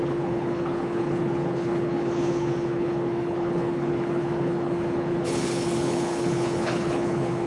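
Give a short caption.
A stationary JR 183 series electric train humming steadily from its onboard equipment, with one steady tone.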